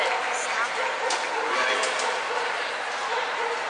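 A dog yipping and barking in many short, high calls, over a background of voices.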